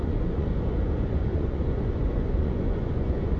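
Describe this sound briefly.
Steady low rumble and hiss inside a car's cabin.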